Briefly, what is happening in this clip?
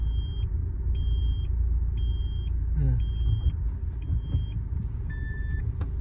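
Mahindra Scorpio N's engine and road noise heard from inside the cabin while driving.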